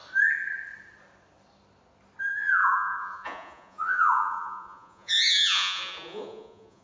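African grey parrot whistling: a short call rising in pitch, two calls sliding downward, then a harsher, squawk-like call.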